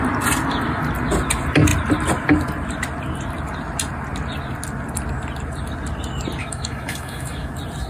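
Cat eating wet food from a plate, with many small wet chewing clicks. A few louder knocks come about one and a half seconds in, and one more a couple of seconds later.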